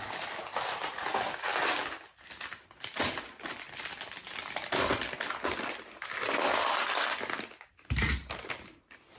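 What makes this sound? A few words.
screws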